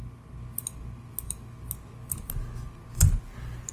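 Scattered clicks of a computer keyboard and mouse while a copied address is pasted into a web browser, with a heavier thud about three seconds in.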